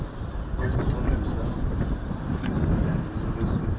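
Low rumbling outdoor background noise with faint, indistinct voices and a few small clicks.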